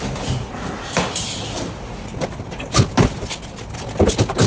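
Stapled side panel of a wooden shipping crate being pulled away by hand: quiet scraping at first, then two sharp knocks about three seconds in and a quick run of sharp snaps near the end as the staples let go.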